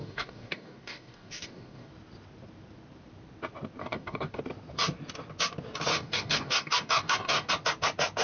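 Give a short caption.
Torx T10 screwdriver undoing the screws that hold the circuit board of a Krups Nespresso coffee machine.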